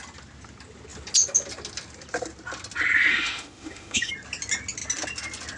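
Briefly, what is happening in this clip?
Lovebirds in a cage giving short, high chirps.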